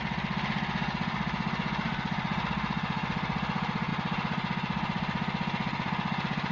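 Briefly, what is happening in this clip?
The engine of a Woodland Mills HM130MAX band sawmill running steadily with a fast, even pulse.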